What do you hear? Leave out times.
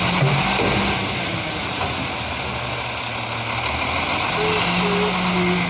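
Front-loading garbage truck's diesel engine revving to power the hydraulic arms as they lift a dumpster up over the cab to tip it into the hopper.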